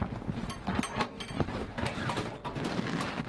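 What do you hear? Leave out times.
Handling noise as a metal wood-burning stove is unpacked from its fabric carry bag and set up: bag fabric rustling with many short knocks and clanks of metal stove parts.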